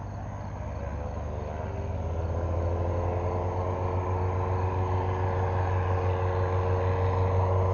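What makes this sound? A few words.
airplane engine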